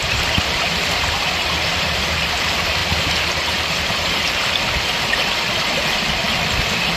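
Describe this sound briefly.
Shallow creek water running over rocks in a steady babble, over a low steady rumble.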